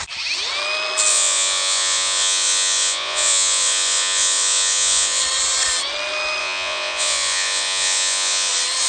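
Handheld electric grinder spinning up and grinding the trailer tongue's steel bare, to give the jack's ground wire a clean metal contact. Its motor whine sags in pitch under three stretches of grinding hiss and rises briefly in two short lifts off the metal, then winds down at the end.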